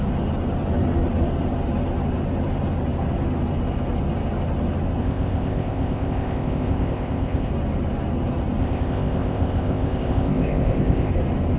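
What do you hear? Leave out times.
Apollo Fox ultralight aircraft's engine running steadily in flight, heard inside the cockpit with wind noise over the airframe.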